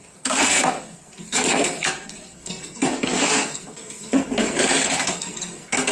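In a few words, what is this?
floor scraper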